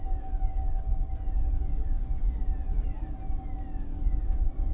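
Boat engine running with a steady hum over a low rumble. A faint whistle sweeps downward again and again, well under two times a second.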